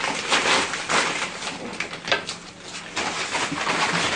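Rustling and crinkling of a gift bag as a boxed camera is pulled out of it, in irregular scrapes and crackles.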